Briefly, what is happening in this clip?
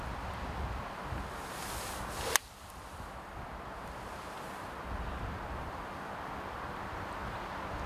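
Wind buffeting the microphone in gusty low rumbles throughout.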